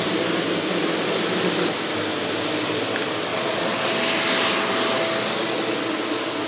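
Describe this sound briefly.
Kenmore Intuition BU4022 bagged upright vacuum cleaner running while pushed over carpet.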